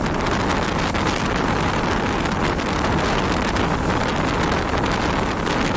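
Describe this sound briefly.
Steady, loud wind noise buffeting the microphone of a moving motorcycle, mixed with the running engine and road noise at riding speed.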